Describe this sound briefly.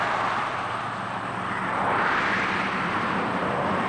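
Highway traffic.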